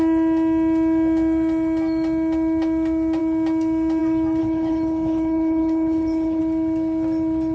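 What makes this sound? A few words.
conch shell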